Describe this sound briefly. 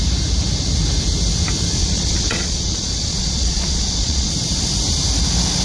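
Steady, unbroken buzzing chorus of cicadas, black cicadas (말매미) among them.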